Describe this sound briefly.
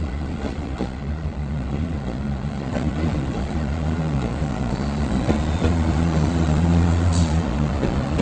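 SNCF X 72500 diesel railcar passing close by, its engine drone growing steadily louder as it approaches, with scattered clicks from the wheels over rail joints and points.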